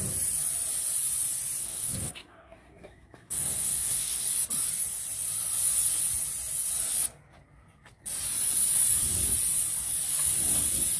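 Graco Ultra Max II 490 airless paint sprayer's gun spraying through a 310 fine-finish tip at about three-quarter pressure: a steady high hiss of atomizing paint. It runs in three passes, the trigger released twice for about a second each.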